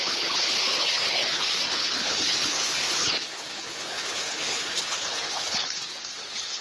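Floodwater rushing and splashing as a car drives through a flooded street. About three and a half seconds in, the sound cuts to quieter water running past a parked car's wheel.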